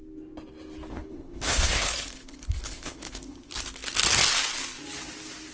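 Plastic wrapper of a Bowman Draft jumbo card pack crinkling, in two bursts: one about one and a half seconds in, a longer one about four seconds in.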